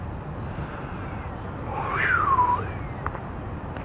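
An animal call: one cry about two seconds in that rises sharply in pitch and then falls away, over a steady background noise.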